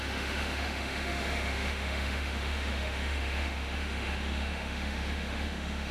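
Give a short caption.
2005 Kawasaki Z750 inline-four engine idling steadily.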